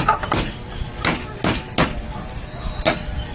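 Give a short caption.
Serrated kitchen knife chopping garlic cloves on a wooden chopping board: about a dozen sharp, uneven knocks of the blade on the wood.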